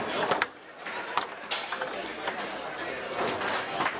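Foosball play: half a dozen sharp, irregular clacks of the ball being struck by the plastic men and of the rods knocking, over steady crowd chatter.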